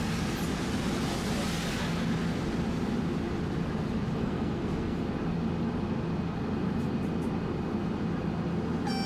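Streetcar running in heavy rain, with a steady low hum of the motors and wheels on the rails under a constant wash of rain noise. Near the end comes a short beep, followed at once by a brief hiss.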